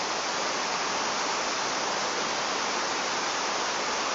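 Steady rush of water pouring over a low weir across a river.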